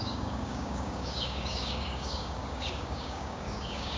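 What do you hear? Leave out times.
Outdoor morning ambience: many short bird calls and chirps over a steady low rumble.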